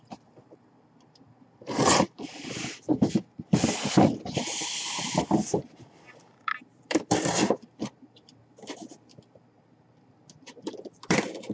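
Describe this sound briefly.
Large cardboard box being handled and opened: cardboard scraping and rubbing in irregular bursts, with short pauses between.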